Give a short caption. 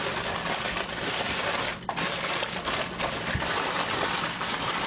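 Frozen vegetables rattling out of a plastic bag onto aluminium foil.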